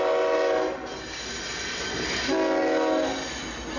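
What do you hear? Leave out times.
Union Pacific freight locomotive's multi-chime air horn sounding the grade-crossing signal as the train approaches: two long blasts, a short one and a final long blast.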